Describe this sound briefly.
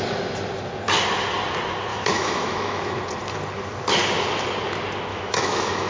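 Tennis rally on an indoor court.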